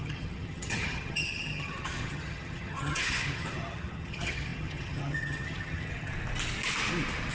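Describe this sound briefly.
Badminton rackets striking a shuttlecock in a doubles rally.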